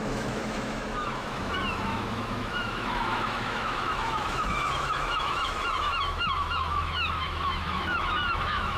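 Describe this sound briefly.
A flock of birds calling.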